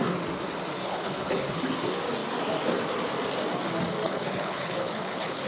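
Model train running along a layout's track, over the steady background noise of a busy exhibition hall.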